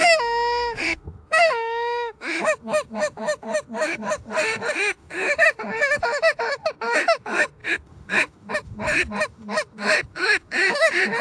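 Goose honking and clucking: two long drawn-out notes near the start, then a quick run of short honks several times a second.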